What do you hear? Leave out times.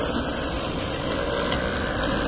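Steady whir and hiss of a DIY electric lawnmower cutting grass. Its brush-cutter blade is spun by a 120 W 24 V electric-scooter motor.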